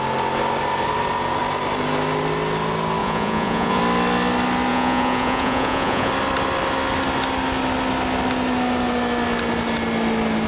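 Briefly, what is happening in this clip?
Honda VFR800 Interceptor's V4 engine running at road speed, its pitch rising and falling gently with the throttle, under a steady rush of wind noise.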